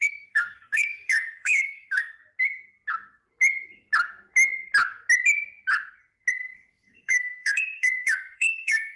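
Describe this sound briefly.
Caged yellow-vented bulbul singing loudly.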